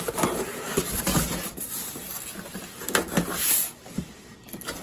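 A knife slitting packing tape on a cardboard box, with the box being handled: scattered scrapes, rustles and light knocks, and a louder rustle of cardboard near the end.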